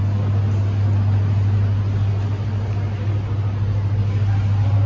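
Steady low hum over a wash of background noise, dipping briefly near the end.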